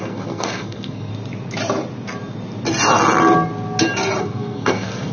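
Metal spoon stirring thin gravy in an aluminium kadai, scraping and clinking against the pan in irregular strokes, with the loudest stirring about two and a half seconds in.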